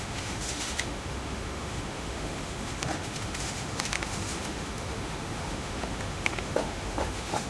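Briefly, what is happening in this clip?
Outdoor ambience.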